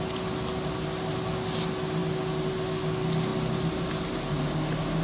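A steady machine hum with a constant low tone, and a few faint taps and scrapes as a tripod is worked out of its cardboard box.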